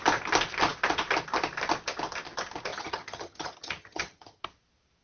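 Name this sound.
applause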